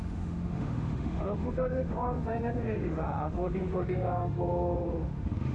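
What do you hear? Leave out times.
Dirt bike engine running steadily while riding, with a low, continuous rumble. A person's voice cuts in over it several times.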